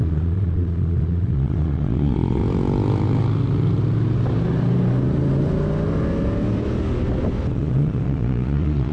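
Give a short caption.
Motorcycle engine running under way, its revs rising and falling repeatedly as the bike speeds up and shifts gear.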